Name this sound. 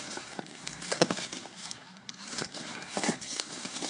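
packaging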